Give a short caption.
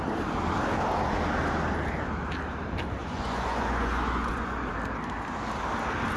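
Cars passing on a nearby road, their tyre and engine noise swelling and fading several times as one vehicle after another goes by.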